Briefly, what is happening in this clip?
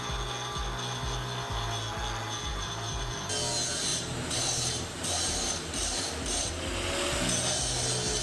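Angle grinder grinding steel.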